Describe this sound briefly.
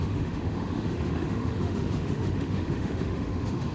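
Freight cars of a long CSX train rolling past at track speed.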